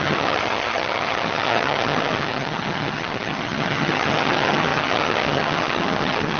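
Small sea waves breaking and washing up a sandy beach in a steady rush of surf, with wind buffeting the microphone in low rumbling gusts.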